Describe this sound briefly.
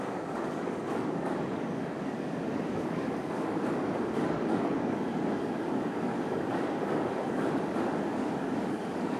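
R32 subway train running out of the station into the tunnel.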